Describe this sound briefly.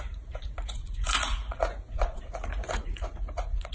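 Baby macaque biting and chewing crisp dried fruit and vegetable chips: irregular sharp crunches, close to the microphone.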